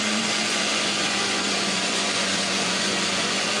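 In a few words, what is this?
mixer grinder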